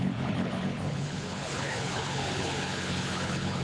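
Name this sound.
car engine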